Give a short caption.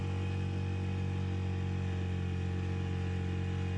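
Hidea 5 hp outboard motor running at a steady high speed, pushing an inflatable boat at full throttle, with an even, unchanging engine pitch.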